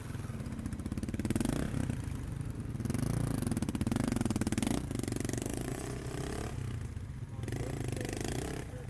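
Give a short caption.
Dirt-bike engines running at idle.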